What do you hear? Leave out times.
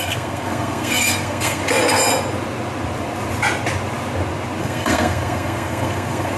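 Metal frying pan and kitchen things clinking and knocking on a gas stove as the pan is handled and moved on the burner. The knocks are scattered.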